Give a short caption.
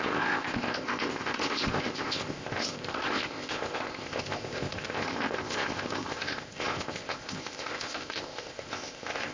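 Mountain bike rolling over a stony dirt track strewn with dry leaves.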